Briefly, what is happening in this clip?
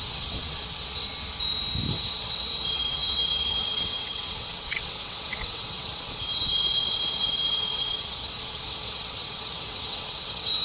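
A Japanese wind chime (fūrin) rings now and then in short, clear, high single notes at a few different pitches, over a steady, dense chorus of insects.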